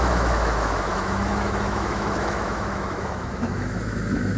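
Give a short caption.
Off-road 4x4's engine working under load, its note rising and falling as the throttle changes, over a wash of tyre and mud noise.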